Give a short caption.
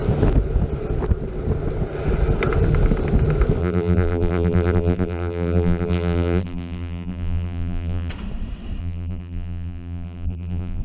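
Wind buffeting a moving camera's microphone over the rumble of city traffic, with vans and double-decker buses passing close.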